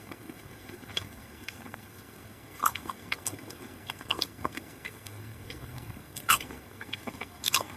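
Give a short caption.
Close-miked ASMR eating of thick-cut French fries: soft, wet chewing with frequent sharp crunchy clicks and mouth sounds.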